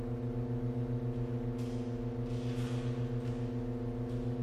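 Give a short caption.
Pipe organ holding a sustained chord of several steady low and middle tones.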